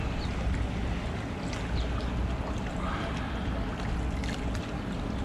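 Steady low rumble of wind on the microphone and water washing against jetty rocks, with a few faint clicks.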